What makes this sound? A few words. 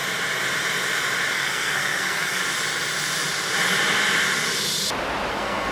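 helicopter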